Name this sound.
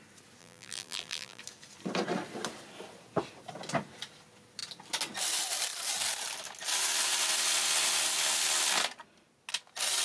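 electric ratchet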